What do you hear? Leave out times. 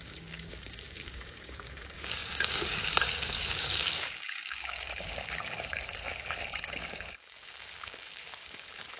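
Lamb meat sizzling as it fries in hot fat, a steady crackling hiss that comes in short cut-together stretches.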